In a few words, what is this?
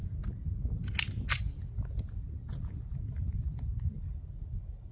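pistol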